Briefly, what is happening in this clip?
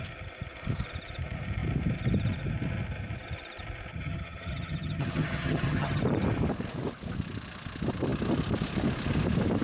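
Engine of an open game-drive Land Rover running as it drives through bush.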